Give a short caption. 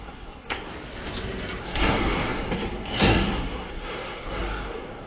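Elevator doors and gate being worked.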